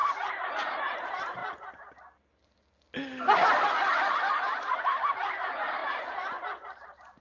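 A man laughing in two long breathy fits. The first dies away about two seconds in, and the second starts again a moment later and runs for about four seconds.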